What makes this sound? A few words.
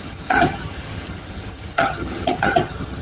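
computer mouse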